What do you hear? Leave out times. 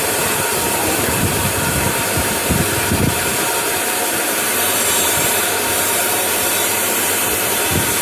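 Wooden lamp-arm parts being handled and fitted together by hand.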